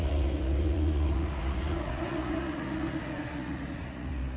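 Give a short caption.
City road traffic with a heavy vehicle passing.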